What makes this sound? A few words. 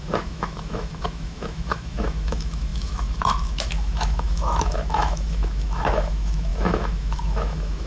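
chewing chalk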